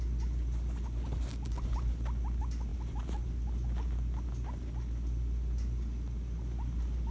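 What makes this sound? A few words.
guinea pig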